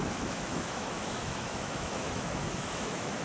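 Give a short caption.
Storm waves surging and breaking against a stone harbour jetty, a steady wash of surf, with strong wind buffeting the microphone.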